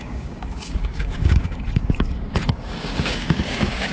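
Eating and handling food: a run of irregular soft clicks and knocks, then a paper napkin rustling over the last second or so.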